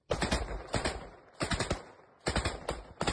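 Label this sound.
anti-aircraft gun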